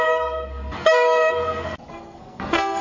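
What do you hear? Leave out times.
Diesel locomotive air horns sounding a string of blasts.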